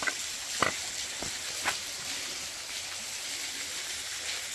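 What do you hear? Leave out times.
Steady soft hiss of a thin waterfall trickle splashing down from the grotto's overhang, with a few scattered sharp ticks.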